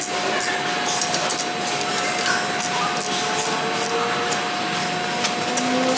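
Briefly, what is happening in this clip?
Scattered sharp metal clicks and clinks of a hand tool working on a locomotive axle journal box as the thrust block assembly is fitted, over a steady faint hum.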